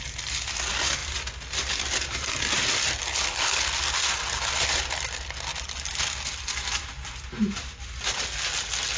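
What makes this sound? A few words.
tissue paper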